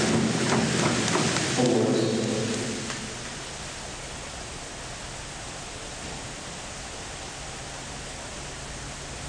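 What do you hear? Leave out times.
Steady, echoing noise of an indoor pool hall.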